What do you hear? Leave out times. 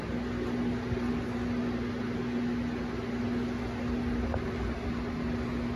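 Electric fan running steadily.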